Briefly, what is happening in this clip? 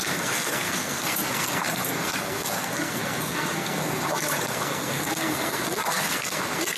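Shallow water rippling and trickling along a bank, a steady wash of water sound with many small lapping splashes.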